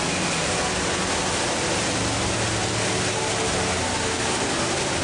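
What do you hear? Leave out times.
The HSBC Rain Vortex, a tall indoor waterfall, pouring in a steady, loud rush of falling water.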